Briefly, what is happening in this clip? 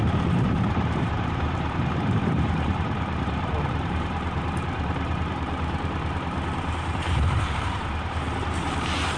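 Honda motorcycle engine idling steadily in neutral.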